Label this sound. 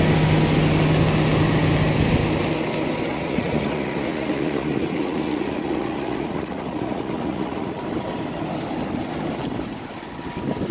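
truck engine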